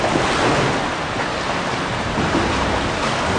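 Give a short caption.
Sea water lapping and splashing around a paddled sea kayak, with wind rumbling on the microphone.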